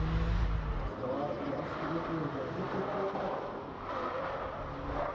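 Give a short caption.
A small hatchback being driven hard through a slalom cone course: the engine runs under load and the tyres squeal in the corners.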